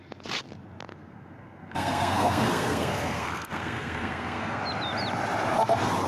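Wind buffeting the microphone in short gusts, then, about two seconds in, a steady loud rush of wind noise.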